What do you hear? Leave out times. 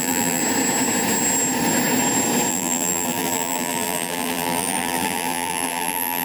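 KingTech K80E model jet turbine running on the ground in an RC Rafale: a high whine over a rushing exhaust.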